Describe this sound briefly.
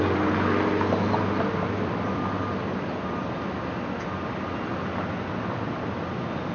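Steady city street traffic: passing cars and other vehicles making a continuous rush of road noise.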